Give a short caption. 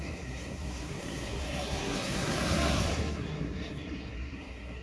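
Large farm tractors driving past one after another on a wet road, each engine and its tyre noise swelling and fading, about four passes in all.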